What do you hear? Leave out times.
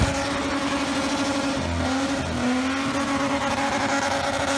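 A ute's engine held at high revs through a burnout, its note steady with small dips, over the hiss of the rear tyres spinning and smoking on the pad.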